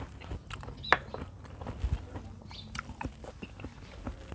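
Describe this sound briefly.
Close-miked wet chewing of raw beef liver: soft smacks and sharp mouth clicks.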